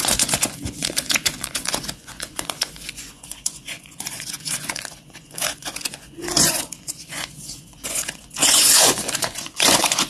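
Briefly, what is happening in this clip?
A Panini football-sticker packet being torn open by hand, its wrapper crinkling and tearing in repeated bursts of rustling.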